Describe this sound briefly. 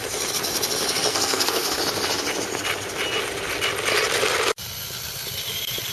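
Electric radio-controlled scale trucks running off-road, their motors and gearboxes whining and the pitch rising and falling with the throttle. In the first part tyres are heard rolling over gravel.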